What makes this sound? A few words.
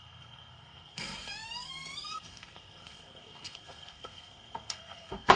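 door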